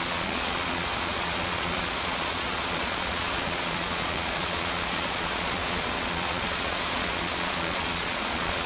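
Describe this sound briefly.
Small garden waterfall and falling rain making a steady, even rushing hiss that never breaks.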